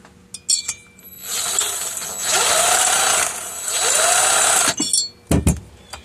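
Socket ratchet wrench clicking in two long runs, with a few short clicks before and two sharp knocks afterwards. These are hand tools working fasteners on a chainsaw top end during a teardown.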